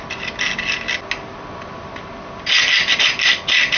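Moving parts of a 3D-printed plastic print-in-place mechanism worked by hand. A few faint clicks come first, then, about two-thirds through, a quick run of rasping strokes, several a second, as the printed sliders and gears rub against each other.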